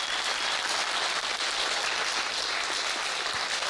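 Audience applauding, rising to its loudest about a second in and then slowly tapering.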